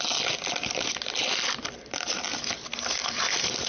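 Foil wrapper of a Pokémon trading card booster pack crinkling and tearing as it is pulled open by hand, a dense run of crackles and snaps.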